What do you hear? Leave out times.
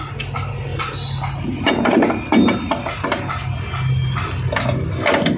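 Metal clinks and knocks as a countershaft with its gears is worked into place in a Mahindra 475 DI tractor gearbox housing, with a few louder knocks.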